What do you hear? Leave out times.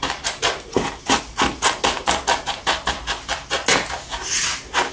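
Metal spoon pressing and scraping buttered crushed biscuit crumbs into the bottom of a metal springform pan.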